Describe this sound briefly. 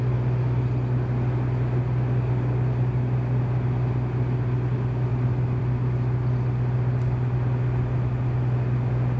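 A small engine running steadily at constant speed, giving a loud, even low drone that does not change.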